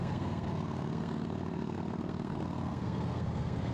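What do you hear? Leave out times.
Motorcycle running at road speed, its engine drone mixed with wind rushing over the microphone.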